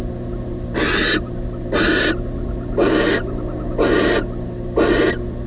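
Barn owl giving a series of hoarse hissing calls, five in a row about a second apart, over a steady low hum.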